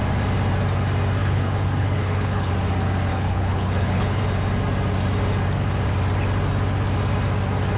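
Tractor's diesel engine running at a steady speed, a deep even drone with no change in pitch.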